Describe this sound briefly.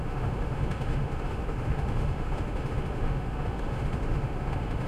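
Diesel locomotive engine running steadily: a continuous, even drone.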